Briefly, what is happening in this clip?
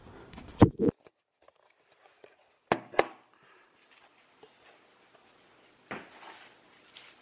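Handling noise from unpacking decorations from bubble wrap, broken by a few sharp knocks.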